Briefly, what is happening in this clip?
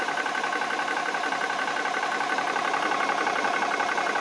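Venturi Nomad II portable high-pressure air compressor running steadily while charging an air rifle, its pump and cooling fan giving a continuous hum with a fast even pulse.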